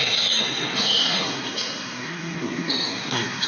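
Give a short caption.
Basketball play on a hardwood gym court.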